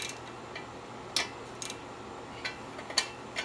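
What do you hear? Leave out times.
Hand socket ratchet clicking in short runs with pauses, turning down the lower mounting bolt of a motorcycle air shock.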